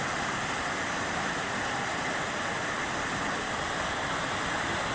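Storm floodwater rushing in a torrent down a street: a steady, even rush of water.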